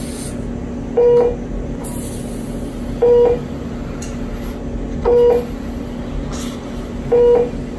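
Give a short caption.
Hospital bedside medical equipment alarm beeping.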